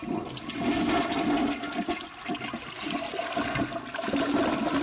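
A toilet flushing, its water rushing loudly and steadily into the bowl.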